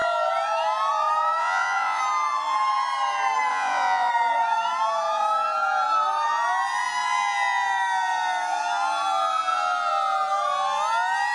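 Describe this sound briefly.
Many fire engine sirens sounding together, their wails rising and falling out of step with one another. Under them runs a long tone that sinks slowly in pitch.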